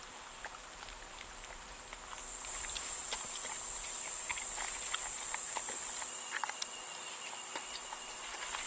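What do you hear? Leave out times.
A dog chewing and crunching kibble and vegetable pieces from a bowl, a run of short irregular clicks, over a steady high buzz of insects.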